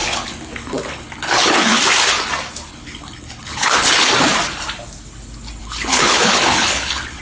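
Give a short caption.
A hooked bass thrashing and splashing at the water's surface in four bursts.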